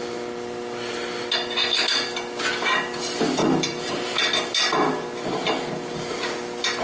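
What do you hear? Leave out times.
Hand ratchet clicking in short spells, with light metal clinks, as quarter-inch bolts are drawn into the QD taper bushing on an aluminum fan hub.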